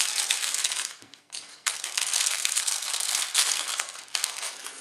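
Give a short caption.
Clear plastic Lego bags crinkling as they are torn open, and small Lego bricks clattering out onto a wooden tabletop.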